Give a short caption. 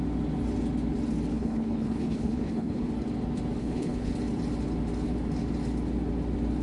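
Scania OmniLink single-deck bus heard from inside the passenger cabin while driving: a steady engine and driveline drone with road noise.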